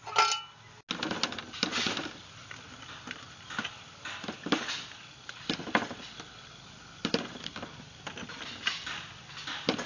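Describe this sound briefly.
A metal slotted spoon clinking against an aluminium cooking pot.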